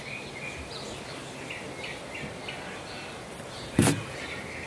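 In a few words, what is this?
crow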